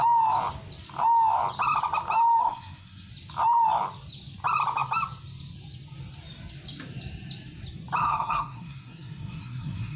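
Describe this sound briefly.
Zebra dove (perkutut) cooing.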